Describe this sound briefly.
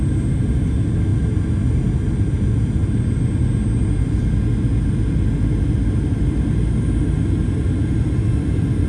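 Steady cabin roar inside a Boeing 737-800 airliner in flight: CFM56-7B engine and airflow noise, deep and unchanging.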